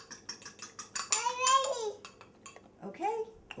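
A metal fork beating an egg in a small glass jar, clinking against the glass about seven times a second, stopping a little over a second in. A child's high voice follows, with speech near the end.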